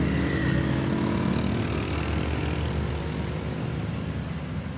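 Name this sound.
motorcycle traffic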